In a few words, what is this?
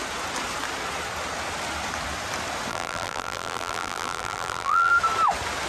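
rain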